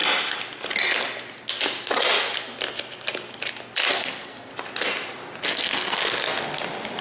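Plastic bag holding a set of new disc brake pads being cut open and pulled apart, with irregular crinkling and crackling as the pads are drawn out.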